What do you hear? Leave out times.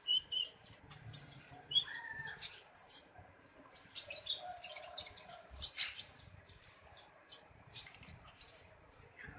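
Caged konin ijoan, a small songbird, giving a fast run of short, high chirps and tweets.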